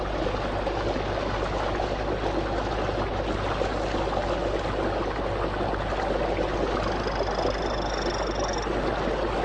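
Steady rushing noise of a fast-flowing stream. About seven seconds in, a high-pitched call of a Brazilian torrent frog (Hylodes asper) sounds for under two seconds, barely standing out above the water.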